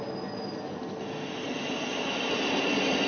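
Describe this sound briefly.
Great Northern Class 387 electric train running in along the platform, wheels rumbling, its motor whine falling in pitch as it slows, under a steady high squeal.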